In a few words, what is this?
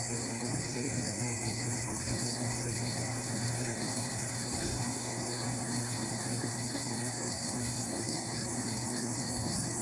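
ambience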